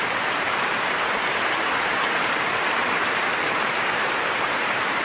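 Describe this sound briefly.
Large arena audience applauding, a dense steady clapping that holds at the same level throughout.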